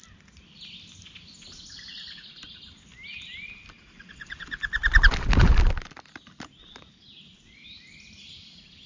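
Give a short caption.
Wild songbirds chirping and calling throughout.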